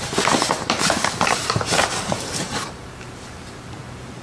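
A measuring cup digging and scraping through flour inside a paper flour bag, with the paper rustling; it stops about three seconds in.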